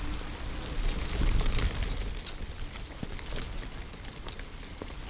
Unnamed Road, Tbilisi, Georgia - Evening at Lisi Lake
Late evening at Lisi Lake far from noises of Tbilisi. Path around the lake is the favorite place of local people for walking, jogging and cycling. Passerby tells about unhappy love and freedom, warm wind rustles dry leaves, bicycle passes, crickets chirping.